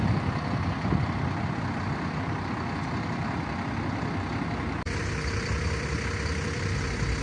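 Steady low rumble of vehicles running. The background changes abruptly about four and a half seconds in, after which a steady hum holds.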